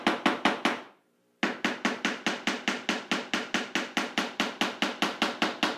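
Hammer tapping a nail into a small wooden block: quick, even light taps about six a second, in two runs with a short break about a second in, stopping about six seconds in.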